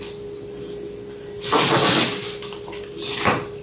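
Close-miked eating of a brisket salad: a loud crunchy burst of just under a second about two seconds in, and a single sharp click of a fork against the food container near the end. A faint steady hum runs underneath.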